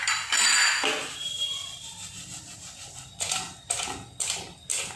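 Wooden spatula stirring and scraping paneer cubes around a frying pan: one loud scrape about half a second in, then a run of short scraping strokes about twice a second over the last couple of seconds.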